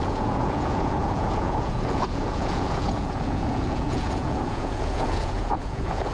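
Steady, loud rumble of a fat bike rolling fast down a dirt track, recorded on a bike-mounted camera: wind on the microphone and fat tyres on dirt, with a couple of sharp knocks from the bike over bumps, one about two seconds in and one about five and a half seconds in.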